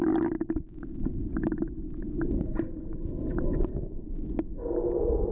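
Dog paddling in a swimming pool, heard through a camera held underwater: a muffled low rumble of churning water with scattered small clicks and knocks.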